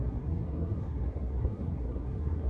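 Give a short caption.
Steady cabin noise of a jet airliner on approach: the constant rumble of engines and airflow, heaviest in the deep bass.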